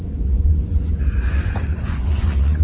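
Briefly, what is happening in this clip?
Handling noise from a handheld phone camera carried while walking: a steady low rumble with soft scattered clicks and scrapes.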